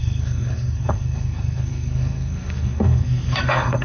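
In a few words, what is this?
spoon stirring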